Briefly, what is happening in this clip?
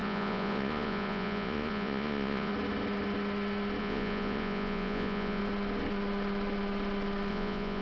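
Mosquito ultralight helicopter's engine and rotor running steadily, heard from on board.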